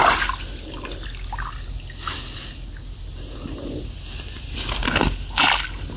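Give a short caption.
Short splashes and sloshes in shallow water as a mesh keep net holding a caught tilapia is handled and laid in the water at the bank: two single splashes early on.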